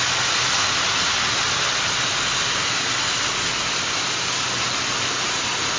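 OO gauge model trains running on the layout: a steady rushing of wheels on rails and small electric motors as wagons and coaches pass.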